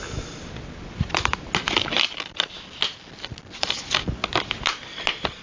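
Plastic Blu-ray cases being handled and snapped shut: an irregular string of sharp plastic clicks and snaps, starting about a second in, with light rustling between them.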